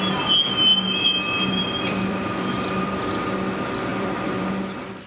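Comeng electric suburban train moving along the platform: a steady rumble with a pulsing motor hum and thin, high wheel squeals. The sound cuts off sharply about five seconds in.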